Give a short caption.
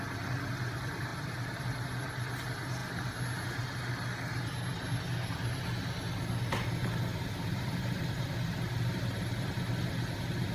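Homemade magnet-engine machine running steadily, its flywheel and crankshaft spun by a 12 V DC electric motor.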